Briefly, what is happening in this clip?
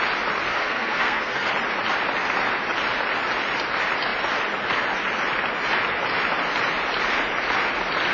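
Audience applauding.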